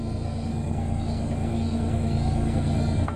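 Mini hydraulic excavator's engine idling steadily, with two sharp clicks near the end.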